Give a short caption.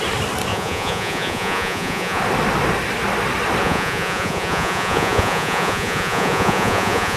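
Steady rush of a shallow river running over rocks, with the low, distant engine of a four-wheel-drive creeping down the far bank to the crossing, and a few faint clicks.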